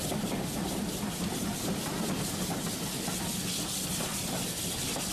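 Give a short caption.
Steam-hauled heritage train running along the line, heard from an open carriage window: a steady rumble and hiss of wheels and rushing air.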